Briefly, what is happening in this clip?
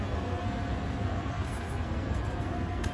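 Outdoor ambient noise.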